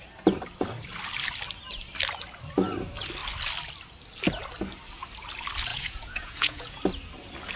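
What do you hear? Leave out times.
Wooden boat being paddled.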